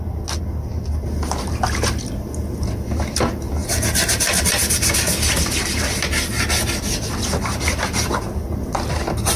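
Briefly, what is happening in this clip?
Sheet-metal parts of a rusty tin coffee grinder being handled and rubbed in a tray of water.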